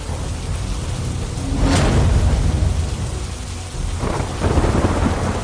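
Heavy rain falling on a street, with a low rumble of thunder that swells about one and a half seconds in and again near the end.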